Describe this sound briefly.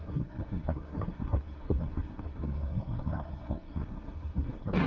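A string of clicks and knocks from a handheld phone being handled, over a faint steady hum.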